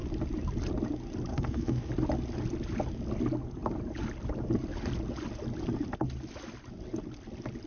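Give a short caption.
Water sloshing and lapping against a fishing kayak's hull as it moves, with wind on the microphone and a few light knocks.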